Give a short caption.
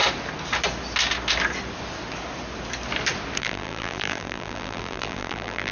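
Wooden crokinole discs clicking against one another and the board as they are handled.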